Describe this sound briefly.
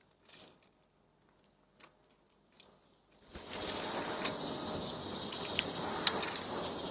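Birds' wings flapping close by as mourning doves and other birds fly on and off a seed feeder.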